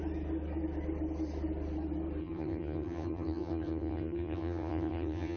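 Car ferry's engines droning steadily under way, a constant low hum with a steady mid-pitched tone over it.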